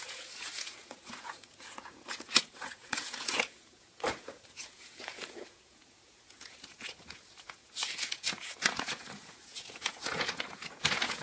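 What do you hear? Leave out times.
Packaging being handled: a small cardboard box opened, a paper instruction sheet rustled and a plastic bag crinkled, in irregular rustles, scrapes and clicks.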